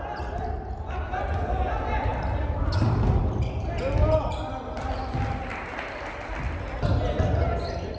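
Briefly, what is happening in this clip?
Live basketball game sounds in a gymnasium: a basketball bouncing on the hardwood floor, with players calling and shouting on court.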